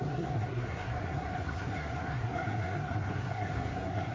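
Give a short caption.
Berlin S-Bahn class 485 electric train running with a steady low rumble and a motor whine that slides slowly and evenly down in pitch as the train gradually loses speed.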